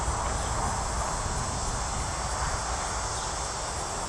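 Steady insect chirring from the grass, with a low rumble underneath.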